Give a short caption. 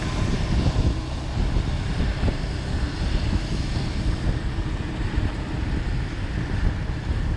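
Road and wind noise from a vehicle driving along a highway: a steady low rumble.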